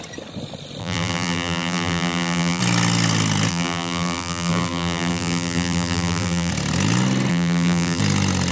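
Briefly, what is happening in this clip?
Powertrac Euro tractor's diesel engine under load, revving up and down over and over as the tractor works through deep, loose earth.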